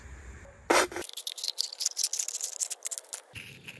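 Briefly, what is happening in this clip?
Knife blade cutting through the thin wall of an aluminium drink can: a run of small crackles, clicks and scrapes as the metal tears and bends.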